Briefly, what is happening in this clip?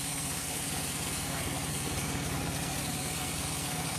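Large vertical band sawmill running steadily, its drive and spinning blade giving an even mechanical drone.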